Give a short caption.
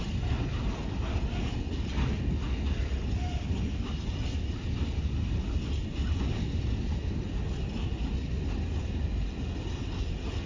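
Open-top freight wagons of a long freight train rolling past at a steady pace, their wheels rumbling and clacking on the rails without a break.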